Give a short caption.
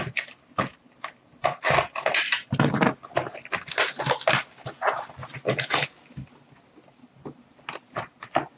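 Hockey card pack wrappers being torn open and crinkled by hand, in irregular crackling bursts with small clicks of handling.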